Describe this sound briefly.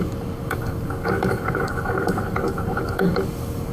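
Scattered small metallic clicks and taps from hand work on a SRAM DB8 hydraulic disc brake caliper as the pad retainer bolt is undone and the brake pads are pulled out.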